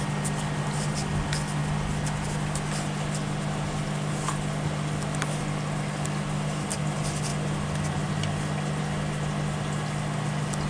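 Steady low hum with an even hiss from aquarium equipment such as a filter pump, with scattered faint high clicks.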